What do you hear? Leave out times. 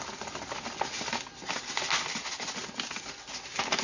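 Folded paper funnel rustling and crinkling in the hands, with scattered light irregular ticks, as fine ground coffee is tipped off it into a glass jar.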